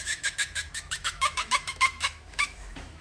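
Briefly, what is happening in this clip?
Three-week-old Bichon Frise puppies squeaking.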